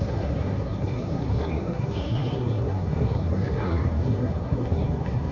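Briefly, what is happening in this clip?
Steady low outdoor rumble.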